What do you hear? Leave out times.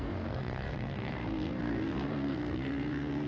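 Enduro racing motorcycle's engine heard from the onboard camera, running hard, its pitch rising and falling continuously with throttle and gear changes.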